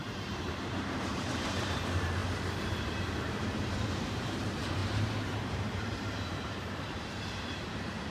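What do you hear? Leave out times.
Freight train's mostly empty intermodal double-stack well cars rolling past.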